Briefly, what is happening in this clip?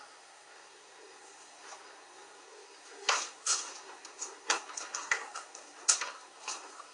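Hand tools working electrical wire at a junction box: scattered clicks, snips and small rattles as pliers cut and twist copper conductors and wire nuts are handled.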